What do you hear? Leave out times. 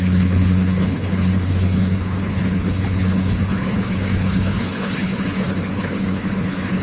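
Kubota DC-70 combine harvester's diesel engine running steadily under load while the machine cuts and threshes rice.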